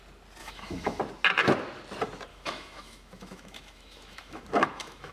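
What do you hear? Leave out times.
Irregular metallic knocks, clunks and scrapes as a car's air-conditioning compressor is worked by hand down into its mounting in the engine bay.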